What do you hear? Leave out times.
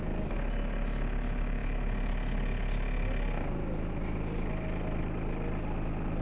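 Two Sundown NSV4 15-inch car subwoofers playing a very deep bass track loud, with the vehicle's rear hatch and trim buzzing and rattling under the bass.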